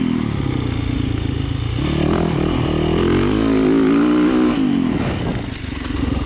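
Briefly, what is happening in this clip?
Yamaha YZ450F four-stroke dirt bike engine heard close from the rider's position while riding, its pitch climbing and dropping over and over as the throttle is opened and shut through the turns and straights.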